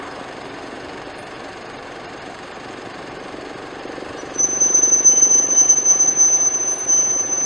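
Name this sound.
car traffic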